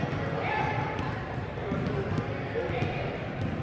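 Basketballs bouncing repeatedly on a hardwood gym floor, over a steady din of children's voices on the court.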